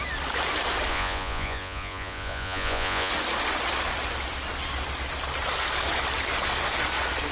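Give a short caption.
Ocean surf breaking on the shore.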